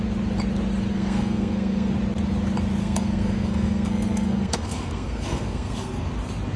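Steady supermarket background noise with a low hum held for about four and a half seconds, and a few light clicks.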